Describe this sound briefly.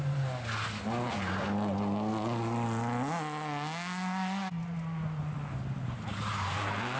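A run of rally cars, a classic Ford Escort among them, accelerating hard one after another through a tight corner. Their engines rev high and drop back repeatedly through the gear changes, and the sound cuts abruptly from one car to the next several times.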